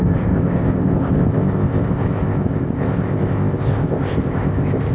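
Steady low rumbling noise of wind buffeting the microphone on the deck of a ship under way, with no clear engine tone.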